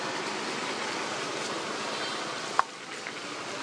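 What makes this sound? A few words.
motorbike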